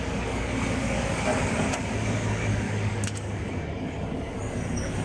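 A motor vehicle engine running steadily, a low hum that swells a little about two to three seconds in, with two brief clicks.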